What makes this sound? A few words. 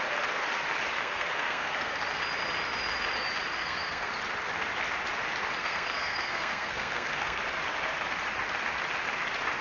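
applause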